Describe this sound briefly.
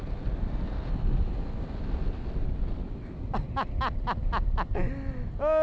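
Wind on the microphone and engine and road rumble from a moving motorcycle.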